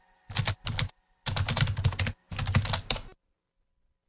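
Typing on a computer keyboard in several quick flurries of keystrokes, the last two longest, stopping a little over three seconds in.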